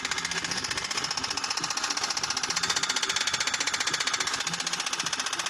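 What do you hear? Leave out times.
Makita electric demolition hammer (jackhammer) running continuously, its chisel bit hammering into rocky ground with rapid, even blows.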